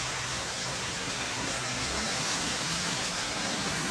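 A moving vehicle on a wet road: a steady hiss of tyres on wet asphalt, with a low engine hum that climbs in pitch from about halfway.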